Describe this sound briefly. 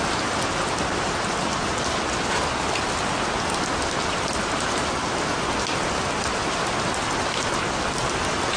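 Steady hiss sprinkled with many small irregular ticks, rain-like in character.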